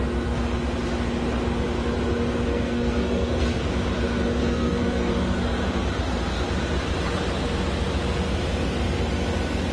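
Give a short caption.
Steady machine drone, like an engine running, with a low hum and a couple of steady tones.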